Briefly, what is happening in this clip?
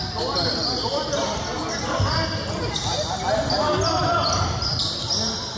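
Live basketball play on a hardwood gym floor.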